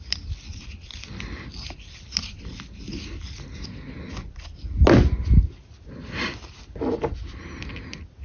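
Hand deburring tool scraping faintly at the end of a small turned metal part, shaving off the pip left from parting off, with light handling sounds. A single louder thump a little past halfway.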